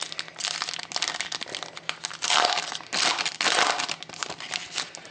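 Foil wrapper of a Panini Titanium hockey card pack being torn open and crinkled by hand, in bursts of rustling that are loudest around the middle and die down near the end.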